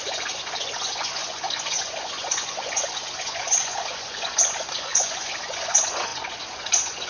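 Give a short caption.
Water trickling steadily in a garden water feature.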